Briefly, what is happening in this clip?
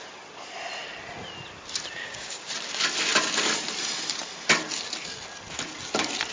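Metal tongs shifting lit charcoal briquettes on a wire grate: irregular clicks and knocks with crunchy scraping, louder in two stretches.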